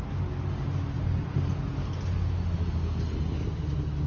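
A steady low engine drone with a deep hum, like a motor vehicle running nearby, holding level throughout. Light rustling of wrapping paper comes over it now and then.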